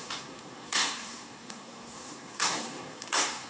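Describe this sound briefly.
Plastic snap clips of a Lenovo Flex 2-14 laptop's bottom cover popping loose one by one as a plastic pry tool works along the seam. There are about seven sharp snaps, the last few coming closer together.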